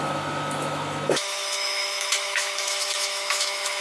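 Wooden spatula stirring and scraping thick yogurt masala curry in a pan, with a few short sharp taps and scrapes of the spatula against the pan, over a steady hum.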